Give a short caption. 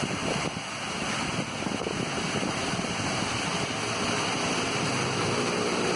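Water of an ornamental wall cascade falling in many thin streams down a tall wall, a steady rushing splash.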